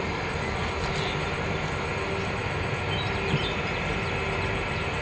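Steady outdoor background noise: an even low rumble with a faint steady hum and no distinct events.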